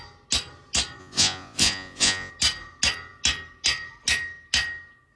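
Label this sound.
hammer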